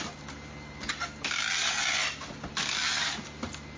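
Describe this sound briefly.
Packaging being handled.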